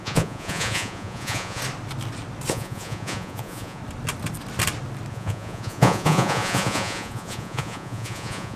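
Metal spoon scraping seeds and stringy pulp out of a halved pumpkin, with scattered sharp knocks and clatter. The loudest knock comes about six seconds in, followed by a burst of scraping, over a steady low hum.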